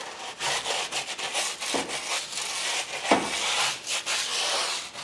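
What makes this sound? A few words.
tire brush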